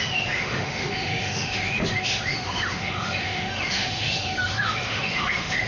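Many caged songbirds chirping and trilling over one another in a dense mixed chorus, with a thin steady tone held from about two seconds in.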